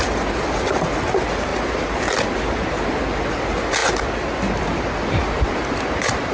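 Kindling being handled and placed inside a small steel tent stove's firebox. A few short, sharp scrapes and knocks, the loudest about two seconds in, with fainter clicks before it and a soft thud near the end.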